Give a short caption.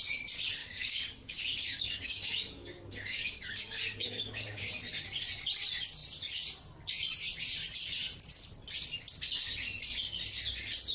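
Lovebird ngekek.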